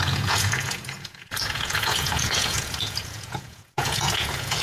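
Boiled chicken pieces sizzling and crackling faintly in olive oil that is just heating in a non-stick frying pan as they are laid in, broken twice by a brief gap.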